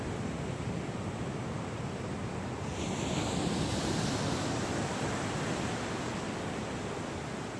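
Ocean surf: waves washing in steadily, with one wave breaking louder about three seconds in and slowly fading.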